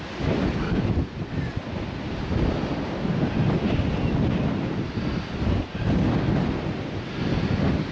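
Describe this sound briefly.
Strong, gusty wind buffeting the microphone: a loud rush that surges and drops with each gust.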